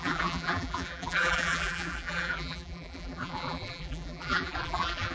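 A French Bulldog making short, irregular breathing noises during a game of fetch. The loudest comes about one and a half seconds in.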